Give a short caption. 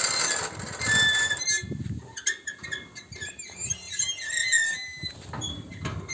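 Intermittent high squeaks and squeals with knocks and clatter from a hand-hauled wooden ferry platform being pulled across the river by its steel cable and chain: the cable pulley and chain squeak while the wooden deck knocks against the boardwalk.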